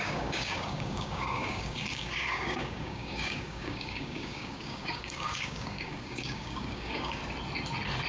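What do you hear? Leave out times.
A person chewing and biting into breaded fried chicken topped with cheese, sauce and pepperoni: quiet, irregular mouth clicks and smacks.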